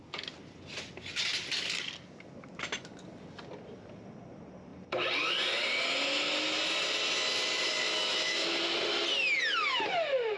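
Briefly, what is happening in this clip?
A few knocks and clicks.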